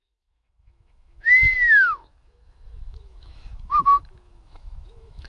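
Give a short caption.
A handler's whistle commands to a working sheepdog.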